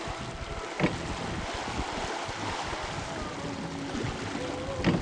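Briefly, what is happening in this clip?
Seawater rushing and splashing around a person towed on a line behind a sailing yacht under way, with wind buffeting the microphone. A few short sharp knocks stand out over the rush of water.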